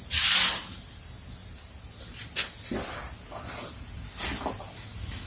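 Potting soil being handled and dropped into a plant pot by hand: a short hissing rustle near the start, with a couple of light clicks and soft rustles after it.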